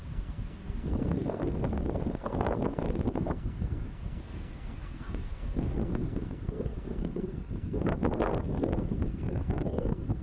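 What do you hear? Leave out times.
Wind buffeting the microphone of a camera on a moving bicycle: a loud, gusty rumble, heaviest in the low end.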